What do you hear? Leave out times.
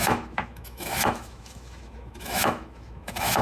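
Chef's knife slicing a peeled potato on a wooden cutting board, each cut ending in a sharp knock of the blade on the board.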